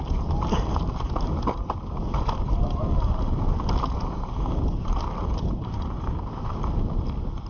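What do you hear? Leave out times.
A Trek Session 9.9 downhill mountain bike ridden fast over rough, rocky trail, with wind buffeting the camera microphone. The frame and chain rattle and clatter constantly over the rocks.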